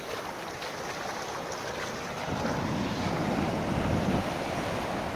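Ocean surf breaking and washing up the sand, with wind on the microphone; the sound swells louder about halfway through.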